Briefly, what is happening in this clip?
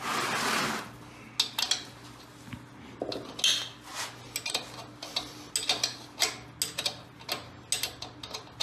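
Irregular metal clicks and clinks of hand tools and nuts on engine parts, as nuts are snugged down on a small twin-cylinder engine being rebuilt.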